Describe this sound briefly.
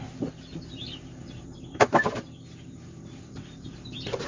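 Handling of wooden sieve trays of mealworm larvae: scattered knocks and scrapes of wood and the rustle of worms being spread by hand.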